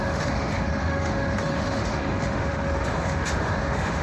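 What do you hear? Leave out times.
Steady low rumble of urban background noise, with a faint steady hum and a few light clicks.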